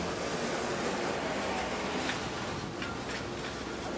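Steady roar of jet aircraft engines with a thin high whine on top, and a few faint clicks partway through.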